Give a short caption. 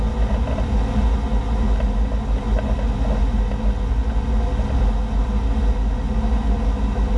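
Tow boat's engine running steadily at speed, with the rush of water churning in its wake.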